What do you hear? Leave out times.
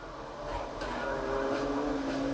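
Sports car engine pulling under acceleration.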